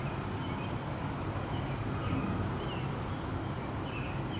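Small birds chirping, with short high chirps every second or so over a steady background hiss.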